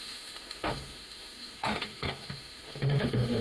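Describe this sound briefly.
Broth with pork and shimeji mushrooms simmering in a frying pan, a faint bubbling hiss that slowly builds.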